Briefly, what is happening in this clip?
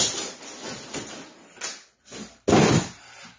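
Cardboard scraping and rustling as a boxed toy rifle slides out of a large shipping carton.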